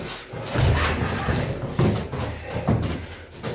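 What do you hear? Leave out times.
Boxing gloves thudding against gloves and padded headgear in heavyweight sparring: an irregular run of punches landing.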